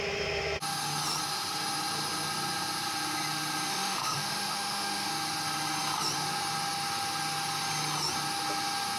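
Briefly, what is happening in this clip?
Power drill with a 3/8-inch bit boring into a doorknob's lock cylinder just above the keyway, drilling out the pin tumblers to defeat the lock.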